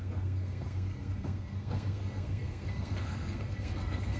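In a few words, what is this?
freight train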